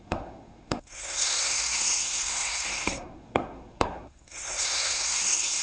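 A spray bottle hissing in two long sprays of about two seconds each, with a few sharp clicks before and between them.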